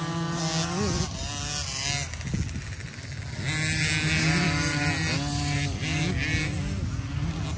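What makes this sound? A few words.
dirt bike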